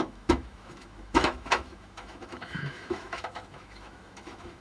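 Several light clicks and knocks from handling a PC tower case as its side panel is worked loose after the screws are out; the sharpest come in the first couple of seconds, with fainter taps around three seconds in.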